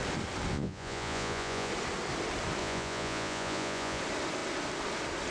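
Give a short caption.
Mountain river running fast over granite slabs, a steady rush of whitewater.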